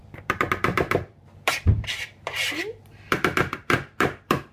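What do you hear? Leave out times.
A spoon scraping around the sides of a plastic mixing bowl in short, irregular strokes.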